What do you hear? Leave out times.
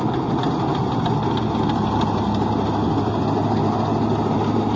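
Maxxi Corn Type G rice combine harvester running steadily as it cuts rice.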